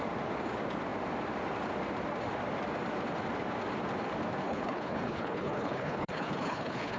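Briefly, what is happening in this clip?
Corn cutting machine running as husked ears are fed through its circular-knife cutting head: a loud, steady mechanical din.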